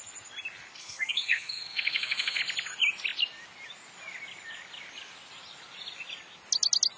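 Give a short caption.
Several birds singing and chirping over a faint steady hiss.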